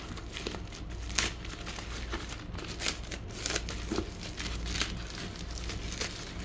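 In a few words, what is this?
plastic packaging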